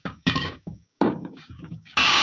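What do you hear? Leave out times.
Clicks and knocks from metal rifle parts being handled.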